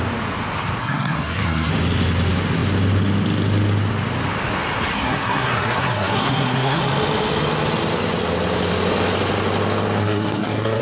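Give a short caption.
Scania R500 V8 diesel truck with an open exhaust pipe, running under way as it drives up and passes, a deep, loud engine note.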